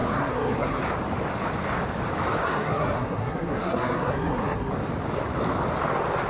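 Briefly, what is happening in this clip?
Waves washing and splashing against the foot of a concrete seawall, with wind buffeting the microphone.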